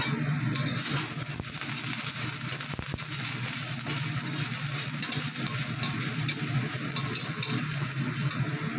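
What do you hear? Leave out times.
Sliced vegetables sizzling in hot oil in a stainless-steel wok while being stirred with a metal spatula.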